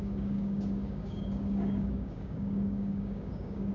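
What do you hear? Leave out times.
Passenger train running.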